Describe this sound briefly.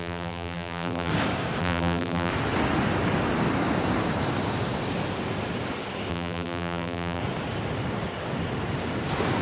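Ocean surf: waves breaking and washing in.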